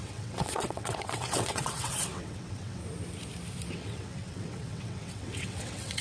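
A freshly caught rohu flapping on a rock: a quick run of wet slaps against the stone and the other fish about half a second in, then a few faint taps near the end.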